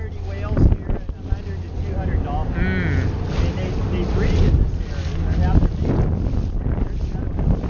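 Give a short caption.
Wind buffeting the microphone aboard a small boat under way, over a steady low drone.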